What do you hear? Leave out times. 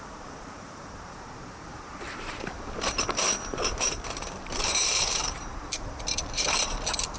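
Metal tent pegs clinking and jangling against each other as a bundle is lifted out of a canvas peg bag. Before that there are only a few light clicks and rustles of the bag.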